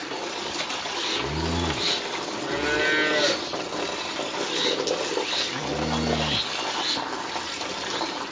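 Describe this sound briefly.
Cattle mooing several times.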